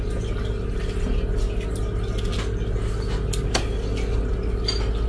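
Soup being served: liquid dripping and splashing with a few light clicks of a utensil against the pot or bowl, over a steady low hum.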